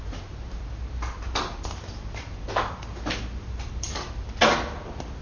Maribor, adit, drops
old unused adit at river Drava in Maribor, dripping drops